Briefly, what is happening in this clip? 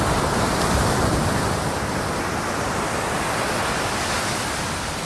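Sea surf washing on the shore.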